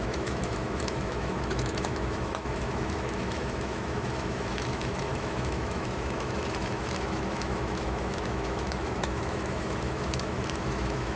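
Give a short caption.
Fish fillets cooking on aluminium foil in a metal pan: a steady crackling sizzle with scattered small pops, a few louder, over a steady low hum.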